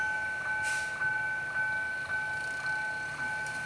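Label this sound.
crossing alarm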